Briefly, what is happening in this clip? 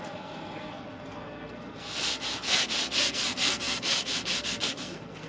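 Hand-sanding of teak trim with sandpaper.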